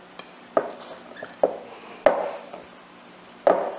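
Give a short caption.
Hands mixing crumbly rice flour and tapioca starch dough in a glass mixing bowl, the bowl giving about half a dozen irregular knocks and clinks.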